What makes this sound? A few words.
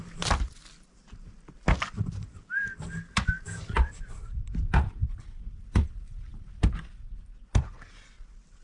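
hand tool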